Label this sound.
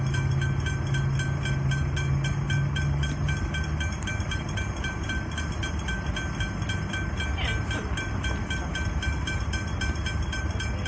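crossing bell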